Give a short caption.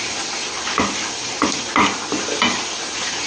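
A serving spoon knocking and scraping against cookware while thick cream sauce is scooped and spread over fried potato slices in a glass baking dish. About nine short knocks come in two loose clusters.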